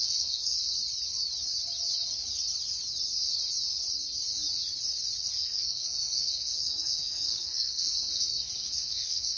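A flock of many small birds chirping and twittering in a dense, unbroken, high-pitched chorus, with a faint low rumble of wind or handling underneath.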